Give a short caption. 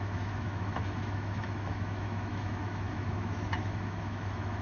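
A wooden spatula stirring kimchi fried rice in a nonstick wok over a steady low hum.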